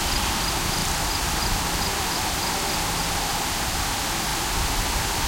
Semi desert insects ravens birds quiet with bad mic noise BADLANDS AB 190818
Very quiet ambience, hot, desert, wind, insects. Stereo spaced EM172s.
ambience, wind, insects, desert